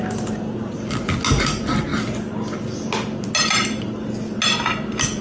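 Steel knife and fork cutting lamb chops on a ceramic plate: several sharp clinks and short scrapes of metal on the plate at irregular intervals.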